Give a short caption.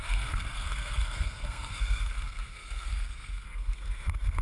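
Wind buffeting a GoPro's microphone while skiing downhill.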